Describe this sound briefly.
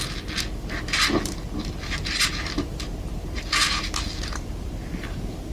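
Cat eating dry kibble: faint, irregular crunching with scattered small clicks.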